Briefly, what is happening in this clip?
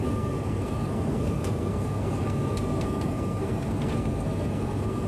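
Steady cabin noise of a Delta CRJ-900 regional jet on approach, heard from inside the cabin: the even drone of its turbofan engines and airflow, with a thin steady whine running through it.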